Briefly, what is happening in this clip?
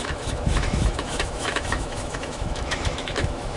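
Hand-handling noises as a corrugated plastic air intake hose and its silencer are fitted, with rubbing and scraping.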